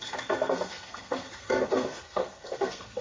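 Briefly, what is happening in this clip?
Banana-leaf parcel rustling and crinkling as a hand presses and arranges it in a steel pot.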